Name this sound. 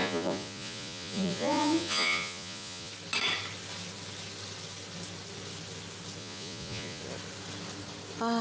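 cutlery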